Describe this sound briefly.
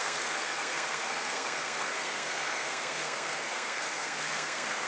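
Light rain shower falling on a cruise ship's mostly metal balcony and railing: a steady, dense rain noise with the odd sharp tick of a single drop, the sound rattling around the metal. A low steady hum runs underneath.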